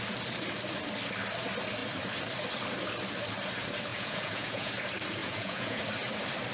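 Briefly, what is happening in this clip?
Small rainforest stream running and trickling steadily.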